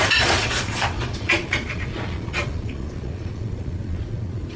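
Aluminium foil crinkling as a foil-wrapped tortilla is lifted and unwrapped, a handful of sharp crackles in the first two and a half seconds.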